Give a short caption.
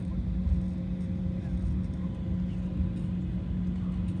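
Steady cabin noise of an Embraer 190 taxiing: its GE CF34 turbofan engines running at low power, a constant hum over a low rumble.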